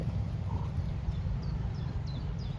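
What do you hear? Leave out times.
Wind rumbling on the microphone.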